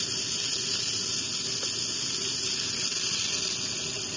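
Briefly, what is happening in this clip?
Chicken thighs and radish sizzling in a hot pot, with water poured in from a bottle to start a braise.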